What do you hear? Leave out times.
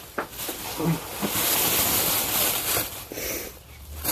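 Cloth rustling and swishing as garments are pulled about and handled.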